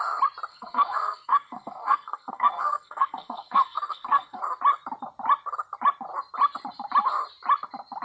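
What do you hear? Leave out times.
White-breasted waterhen (ruak-ruak) calling.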